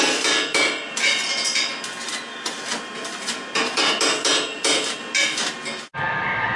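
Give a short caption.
Stick (arc) welding on a stainless steel tube handrail joint.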